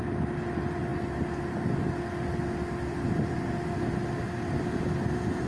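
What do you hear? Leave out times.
Vehicle engine running steadily at low speed with a constant drone and road rumble, heard from the vehicle itself as it paces runners.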